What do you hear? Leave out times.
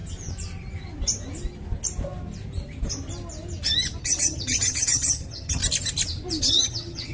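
Sogon (sogok ontong sunbird) singing.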